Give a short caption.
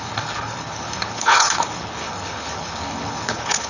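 Metal pieces clinking and rattling.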